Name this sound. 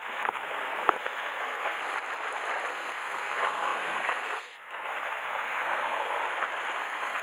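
sea waves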